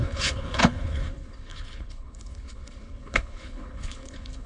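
A few sharp knocks and crackles from pieces of dry beeswax honeycomb being handled over an aluminium pot and a plastic bucket, the loudest a little under a second in, over a faint steady hum.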